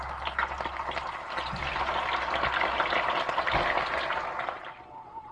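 Chunks of smoked turkey dropped into a pot of hot oil, the oil frying with a dense sizzle and crackle. The sizzle builds as more pieces go in, with a soft thump about three and a half seconds in, then dies down about four and a half seconds in.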